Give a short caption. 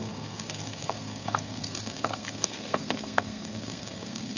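Strip steak sizzling on a wire grill over campfire coals, with scattered sharp pops and crackles.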